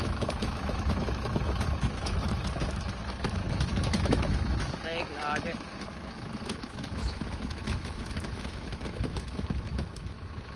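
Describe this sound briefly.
Mercedes Vario 818 truck crawling over a stony riverbed: its diesel engine runs while the stones crack and pop under the tyres.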